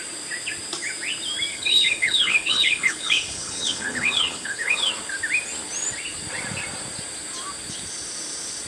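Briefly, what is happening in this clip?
Bush ambience.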